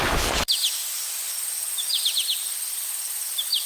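A brief burst of footsteps and clothing rustle that cuts off abruptly, followed by quiet outdoor ambience in which small birds chirp in short runs of quick, high notes, four times.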